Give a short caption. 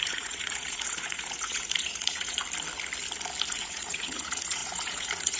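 Small homemade cement tabletop waterfall fountain running: water falls in a steady stream from the upper basin onto pebbles in the lower basin and splashes continuously.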